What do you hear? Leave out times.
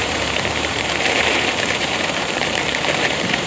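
Steady outdoor background hiss with a constant fine crackling patter.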